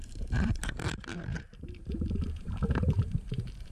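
Underwater bubbling and gurgling at the microphone, in irregular surges.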